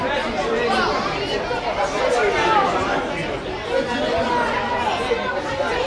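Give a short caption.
Chatter of several voices overlapping, none clear, with calls rising above it now and then: spectators and players at a football match.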